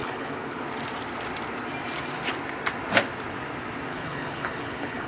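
A screwdriver and a metal clamp plate being worked on a sewing machine's table, giving a few short clicks with one sharper click a little after three seconds in, over steady background noise.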